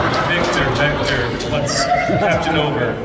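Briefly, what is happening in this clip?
A man speaking over a microphone.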